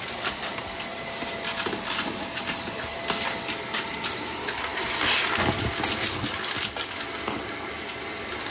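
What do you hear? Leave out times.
Hoover vacuum cleaner running with a steady motor whine, picking up test debris that rattles and clicks through it, with a few louder bursts of clattering along the way.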